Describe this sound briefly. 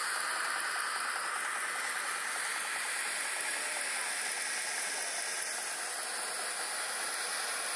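Steady hiss of a small gas burner flame heating a homemade Stirling engine, with the engine's rapid mechanical ticking running underneath.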